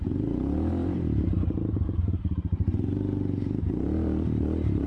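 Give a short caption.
Motorcycle engine running.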